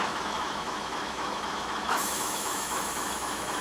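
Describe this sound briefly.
Kominato Railway KiHa 200 diesel railcar running steadily, heard from inside: engine and wheels on the rails.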